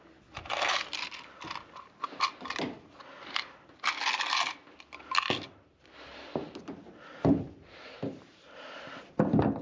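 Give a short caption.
Hand-tool and hardware handling while mounting and wiring ceiling light fixtures: scraping and clattering knocks.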